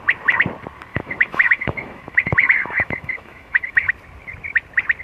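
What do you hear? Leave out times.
Quail calling over and over: short, sharp high notes in quick groups of two or three, one group after another.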